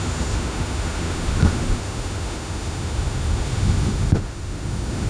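Low wind rumble on the microphone, with two sharp knocks about one and a half and four and a half seconds in, the second the louder, from the camera being handled.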